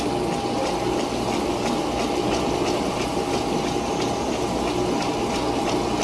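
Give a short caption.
Working model 1933 Fourdrinier paper machine running steadily: a continuous mechanical whir of its geared rollers mixed with a water-like rush, under a steady hum and a light, even ticking.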